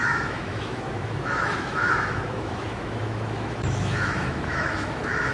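Crows cawing in short runs of harsh calls: two near the start, two about two seconds in, and a run of four near the end.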